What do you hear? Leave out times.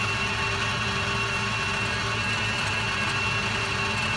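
Metalworking lathe running steadily under a cut, with a steady whine, as the steel collet holder is machined.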